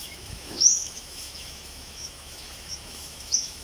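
Short, high-pitched chirps repeating every second or so, the loudest a quick rising chirp about half a second in, from a small bird or insect calling.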